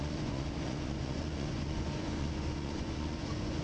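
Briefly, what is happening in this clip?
Volvo B7TL double-decker bus heard from the upper deck while under way: a low diesel engine rumble with a loud whining cooling fan (a "hoover") over it. The whine holds steady, stepping slightly up or down in pitch a few times.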